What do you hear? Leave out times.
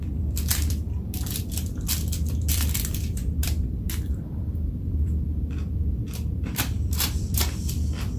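Takeout food wrapping crinkling and rustling as it is handled, in quick runs of short crackles with pauses between them, over a steady low hum.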